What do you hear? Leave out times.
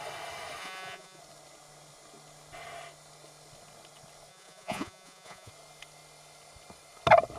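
Scuba diver's regulator breathing heard underwater: long stretches of exhaled bubbles alternating with short hissing inhalations. A few sharp clicks stand out.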